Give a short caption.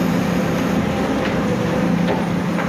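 Diesel engine of a tracked demolition excavator running steadily as its grab works.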